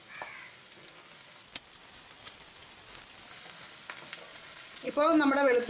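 Peeled garlic cloves sizzling steadily as they fry in a pan, with a single click about one and a half seconds in.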